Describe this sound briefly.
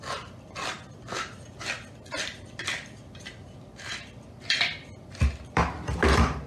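Metal utensils clattering as a kitchen drawer is rummaged.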